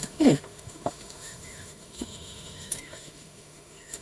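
A puppy gives one short whimper that falls in pitch about half a second in, while it is being bathed. A couple of faint taps follow, with faint high chirps in the background.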